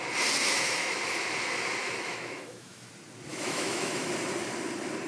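A person taking one slow, deep breath close to a microphone. There is a long breath in, a pause of under a second, then a long breath out.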